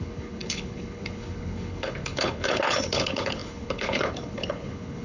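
Steel wood chisels clinking and knocking together as they are handled and set down. A light tap comes a little under a second in, then a cluster of clinks from about two to three seconds in, the loudest near three seconds, and a last few around four seconds.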